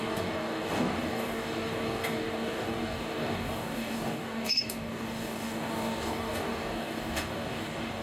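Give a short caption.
Steady hum with a few even tones inside a traction elevator car standing at a floor.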